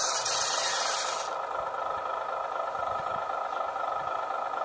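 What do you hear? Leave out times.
Radio-controlled model construction machines running, a steady whine of small electric motors throughout.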